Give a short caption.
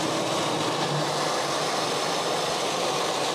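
Sharp countertop electric blender running at steady speed, whirring as it purees chopped ripe banana into a whipped egg and sugar mixture.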